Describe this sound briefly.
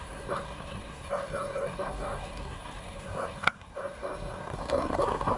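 Dogs barking in quick runs of three to five barks, off and on.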